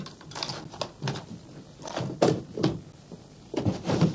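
A series of irregular thuds and rustles, like handling and shuffling about.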